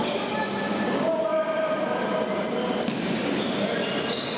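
Sports shoes squeaking on the court floor: many short squeaks at different pitches over the steady murmur of a crowd in the hall, with an occasional knock of a bouncing ball.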